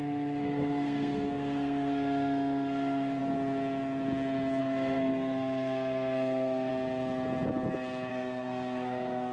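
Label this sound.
tornado siren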